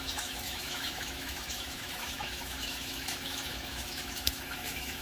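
Water in a koi aquarium trickling and dripping, with scattered small splashes and clicks over a low steady hum; one sharper click about four seconds in.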